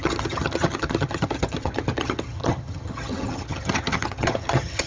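Fingers scratching, tapping and prying at a cardboard game box as it is worked open: a rapid run of small clicks and scrapes, with a sharp knock about two and a half seconds in and another near the end.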